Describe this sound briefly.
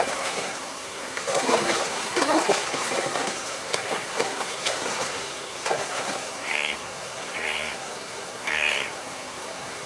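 Shallow river water running steadily.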